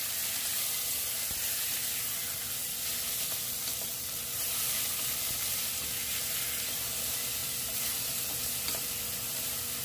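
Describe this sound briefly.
Chicken drumsticks, garlic and resinous polypore mushroom slices sizzling in a stainless steel pot, stirred and scraped with a wooden spatula.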